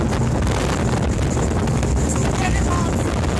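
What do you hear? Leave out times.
Motorboat running fast on its Evinrude 175 outboard: a steady engine hum under the rush of spray and wind buffeting the microphone.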